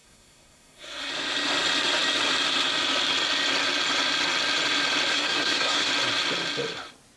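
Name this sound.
shop machine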